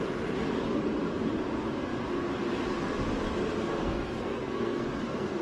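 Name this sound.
machine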